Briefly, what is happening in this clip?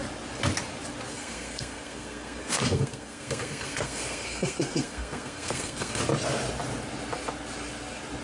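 Plastic and metal case parts of a Keithley 169 bench multimeter being handled and fitted together: scattered knocks and clicks.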